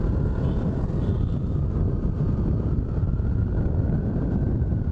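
KTM Duke 200's single-cylinder engine running steadily as the motorcycle cruises along, mixed with wind rushing over the bike-mounted microphone.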